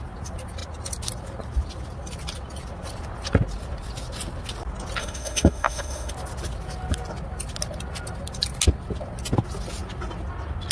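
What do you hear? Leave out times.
Fabric scissors cutting cloth and bias tape, with scattered sharp snips and clicks, three of them much louder than the rest, over the rustle of handled fabric and a low steady hum.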